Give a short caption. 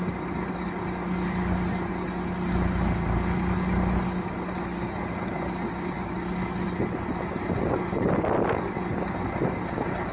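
Diesel lorry engine idling steadily.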